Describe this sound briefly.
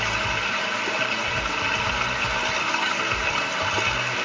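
Steady mechanical running of a bicycle wheel braking test rig: its drive motor and the spinning wheel turning at constant speed, with a light rattle.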